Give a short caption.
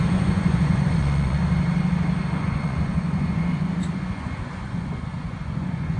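Two DB class 218 diesel-hydraulic locomotives running double-headed past the listener.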